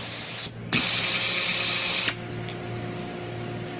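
GWR A1149C-series compact air ratchet wrench run twice on a bolt, each burst about a second long, its air motor and exhaust giving a loud hiss.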